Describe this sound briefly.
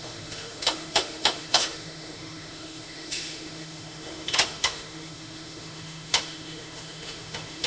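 Sharp, irregular clicks and taps, some in quick clusters of three or four, from a screwdriver and hands working at the side panel of a Yamaha power mixer while its screws are undone.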